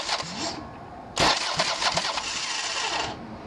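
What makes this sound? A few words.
starter motor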